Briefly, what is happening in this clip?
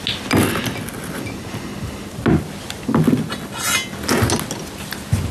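Scattered light knocks, clinks and rustles of a plastic water pipe and its fittings being handled on a workbench.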